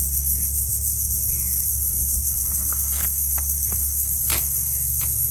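Steady high-pitched insect chorus over a low steady rumble, with a few faint short ticks in the second half.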